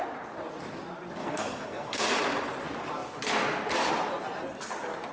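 Foosball play: the ball being struck by the table's player figures and knocking against the table, with rods clattering. There are several sharp knocks, the loudest about two seconds in, ringing in a large hall.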